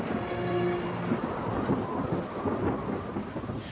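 Thunder rumbling with rain: a storm sound in a documentary soundtrack.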